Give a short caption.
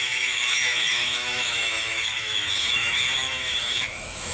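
Dremel rotary tool with a diamond-coated bit grinding into stone. Its motor whine keeps dipping in pitch and recovering as the bit bites into the stone and eases off, with a few steadier stretches.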